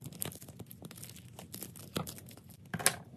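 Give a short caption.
Crackle slime squeezed and torn apart by hand: a run of soft crackles and tearing sounds.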